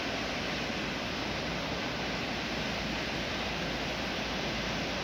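Atlantic surf breaking along the shore: a steady, even wash of noise in which no single wave crash stands out.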